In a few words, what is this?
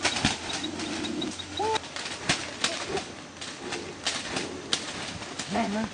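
chopping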